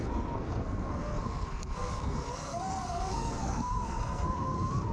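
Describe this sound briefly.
Electric dirt bike's motor whine rising and falling continually with the throttle, over a loud steady rush of wind and tyre noise.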